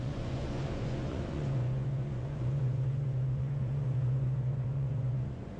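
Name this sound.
outboard motor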